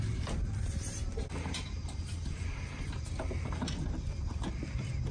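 Front bumper of a Mk2 Volkswagen Golf being swung up and pushed back into place, giving a few plastic clunks and clicks, the loudest about three and a half seconds in, over a steady low rumble.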